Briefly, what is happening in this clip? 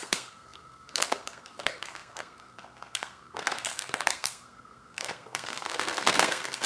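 Plastic snack bag of hard sourdough pretzel pieces crinkling as it is handled, shaken and turned over, with the pieces rattling inside.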